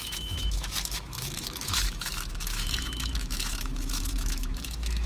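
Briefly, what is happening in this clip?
Small foil wrapper crinkling and tearing in quick, irregular little crackles as fingers pick open a wrapped toy accessory packet.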